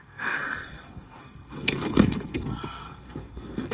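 Hands rummaging on a truck's floor mat among loose tools: rustling and scraping, then from about halfway a run of sharp metal clicks and knocks with a few dull thumps.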